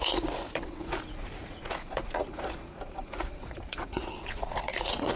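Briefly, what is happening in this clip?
Crisp pani puri shells crunching and being chewed with a full mouth, close to the microphone.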